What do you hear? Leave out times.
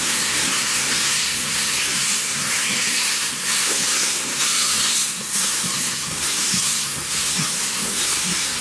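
Steam locomotive, BR Stanier 8F No. 48624, hissing steadily and loudly while wreathed in its own steam.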